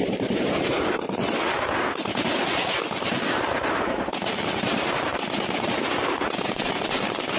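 Sustained small-arms gunfire: a dense, loud stream of rapid overlapping shots with no letup.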